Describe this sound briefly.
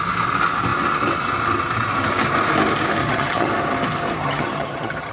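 Model Class 08 diesel shunter running along the layout track.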